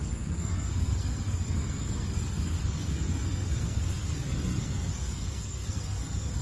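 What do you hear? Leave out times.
Cicadas keeping up a steady, high, even buzz, over a low rumble.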